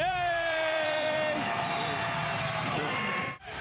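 A basketball play-by-play commentator's long, drawn-out shout of a player's name on a dunk, held for about three seconds and sliding slightly down in pitch. The audio cuts off suddenly about three and a half seconds in.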